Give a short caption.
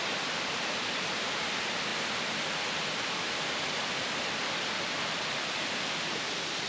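Waterfall: a steady, unbroken rush of falling water, even in level and heavy in the hiss range.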